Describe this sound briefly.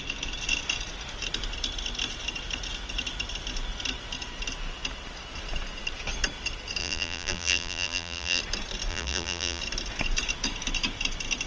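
Small motorboat under way at trolling speed: a steady low engine hum, with light rattling and scattered ticks from gear on board.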